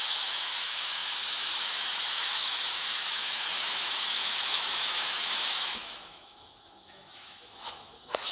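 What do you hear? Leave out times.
Compressed-air spray gun hissing as it sprays lacquer onto a wooden boat hull.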